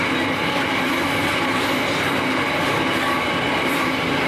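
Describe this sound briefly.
Diesel-hauled loaded grain train passing close by.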